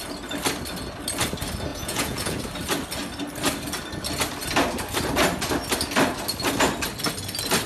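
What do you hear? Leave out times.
Flywheel-driven metal-forming machine running with a dense, steady clatter of knocks over a low hum, mixed with small aluminium cups clinking against one another.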